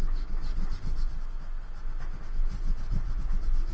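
White oil pastel rubbed back and forth across paper in short, repeated strokes as a shape is coloured in: a continuous scratchy scribbling.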